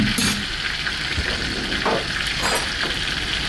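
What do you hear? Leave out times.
Ribeye steak frying in a hot pan of butter and oil: a steady sizzle.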